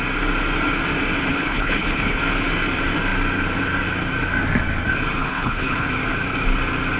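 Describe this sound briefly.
2013 Can-Am Outlander 1000 XT ATV's V-twin engine pulling away from a stop and running along a dirt trail.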